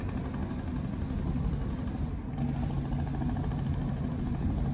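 Steady engine and road noise of a moving car, heard from inside the car.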